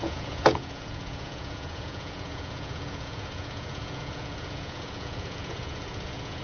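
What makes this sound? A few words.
fender liner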